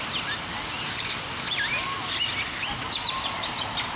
Windsor Park, Austin, TX, USA - Purple Martins at Capital Plaza
Recorded from the sunroof of a 1991 Volvo 940 to cut back on wind noise with a Marantz PMD661 and a pair of DPA 4060s.
7 August 2015, 20:30